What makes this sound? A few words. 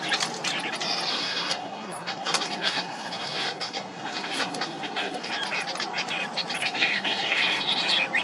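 bittern chicks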